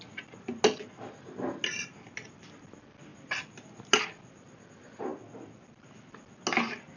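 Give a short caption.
Metal spoon and fork clinking and scraping on a plate as noodles are scooped up.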